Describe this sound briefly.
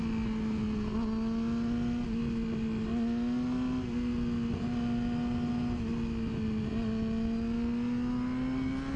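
Yamaha YZF-R6's inline-four engine at highway cruise, heard from the saddle, holding steady revs.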